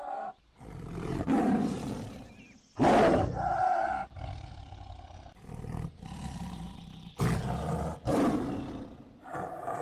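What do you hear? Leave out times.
Tiger roaring again and again.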